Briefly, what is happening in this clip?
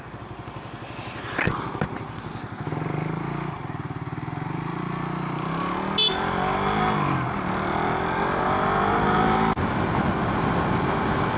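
Motorcycle engine running as the bike rides along, its pitch rising and falling with speed.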